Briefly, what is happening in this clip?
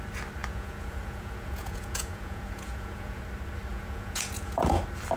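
Scissors snipping a strip of sticky-backed paper, a few faint short snips.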